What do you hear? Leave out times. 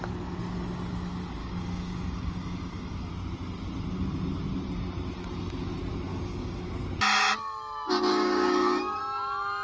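Passing emergency vehicles: first a low vehicle rumble.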